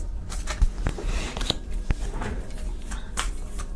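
A tarot deck being handled and shuffled: papery rustling of cards with a few sharp light taps.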